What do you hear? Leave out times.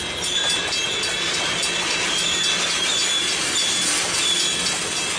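Western Cullen Hayes mechanical crossing bell ringing steadily with fast, even strokes at the flashing crossing signal, over a freight train of gondolas and tank cars rolling past with its wheels clacking over the rail joints.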